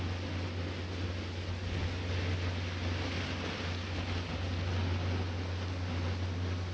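Street ambience in a snowstorm: a steady low rumble under a hiss of traffic. A car passes on the slushy road around the middle, its tyres swishing on the wet snow.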